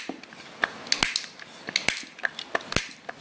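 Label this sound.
multi-tool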